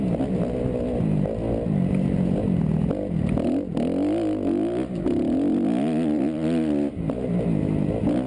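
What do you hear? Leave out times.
Motocross dirt bike engine revving hard and falling back again and again as the bike is ridden through loose sand, heard close up from the rider's helmet.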